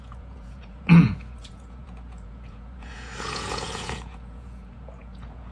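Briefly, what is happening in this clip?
Mouth sounds of a man eating cup ramen.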